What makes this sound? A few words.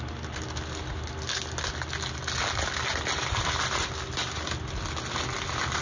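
plastic bag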